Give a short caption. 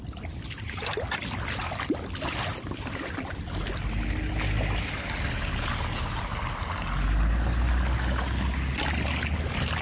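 Street floodwater draining into a just-unclogged storm drain, a steady rush of running water.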